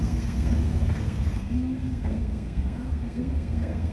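Steady low rumble of outdoor background noise, with faint distant voices.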